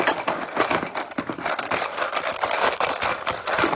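Plastic toy being handled and pushed about, giving a rapid, irregular clicking rattle.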